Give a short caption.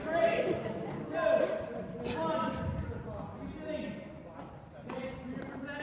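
Voices of students calling and chattering in a gymnasium, echoing in the large hall, with a few sharp knocks mixed in.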